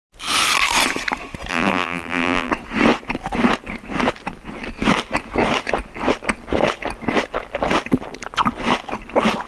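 Close-up crunching and chewing of a crispy cone-shaped corn snack (UniCone). One sharp, loud first bite comes about a second in, then quick irregular crunches continue as it is chewed.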